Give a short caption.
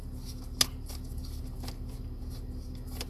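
Phillips screwdriver turning a screw out of the cup-holder trim in a BMW E39 centre console: a string of small, faint clicks and ticks.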